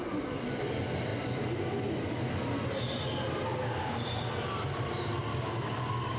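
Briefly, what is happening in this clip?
Electric commuter train running in alongside the platform: a steady rumble of wheels on rail, with a whine that falls steadily in pitch as the train slows.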